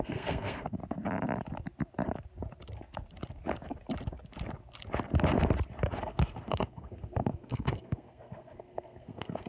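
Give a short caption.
Phone microphone rubbing and knocking against hair and a sweater as the phone is swung around.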